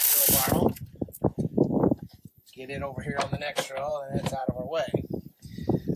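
Leftover seed corn poured out of a planter's seed meter into a wheelbarrow: a brief rattling hiss lasting about a second, followed by indistinct talking.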